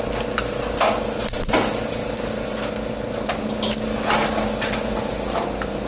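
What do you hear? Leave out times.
Socket wrench working the cylinder head bolts of a Mercedes OM501 diesel engine during torque-down: irregular metallic clicks and clinks of the tool on the bolts, with a few louder knocks, over a steady low hum.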